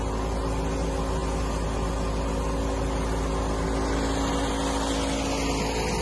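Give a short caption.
Thresher driven by a Massey Ferguson 385 tractor running under load as straw is fed in: a steady, loud mechanical din of the tractor's diesel engine and the thresher's drum and fan, with some wavering tones over a low rumble.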